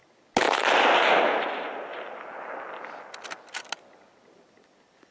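A single long-range target rifle shot: a sharp crack about half a second in, whose echo rolls through the snowy forest and dies away over two seconds or more. A few sharp clicks follow about three seconds in.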